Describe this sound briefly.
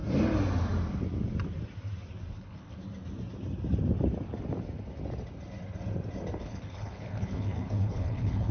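The 502 cubic-inch big-block V8 of a 1972 Chevrolet Chevelle idling steadily through upgraded headers and dual exhaust.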